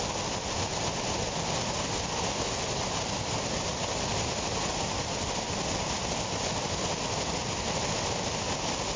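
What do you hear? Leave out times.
Waterfall: white water pouring and splashing over rocks close to the microphone, a loud, steady rush.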